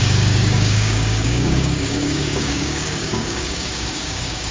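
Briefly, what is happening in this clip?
Tofu and tempe cooking in a wok of turmeric spice broth: a steady sizzling bubble as a wooden spatula stirs and pushes the pieces around.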